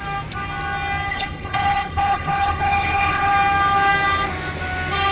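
Vehicle horn sounding in long blasts with short breaks, several tones at once, over a steady low engine rumble.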